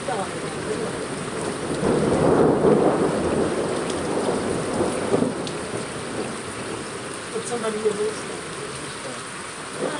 Via della Stella Cinese, Alcamo TP, Italia - Storm